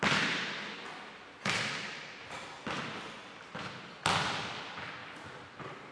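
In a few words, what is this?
basketball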